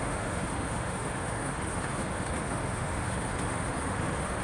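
Steady low rumble and hiss of a car, heard from inside its cabin, with a few faint ticks.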